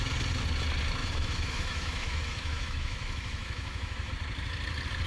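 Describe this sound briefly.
Stallion Centaur 250 Max motorcycle engine running steadily at low road speed.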